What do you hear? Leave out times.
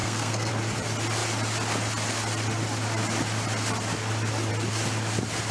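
Motorboat engine running at a steady, unchanging pitch while the small open boat cruises, with water rushing along the hull and wind buffeting the microphone.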